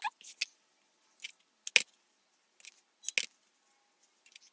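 A few short, sharp snips and rustles of cotton fabric being handled while the curved seam allowance of a fabric face mask is clipped, the loudest about two seconds in and another a little after three seconds.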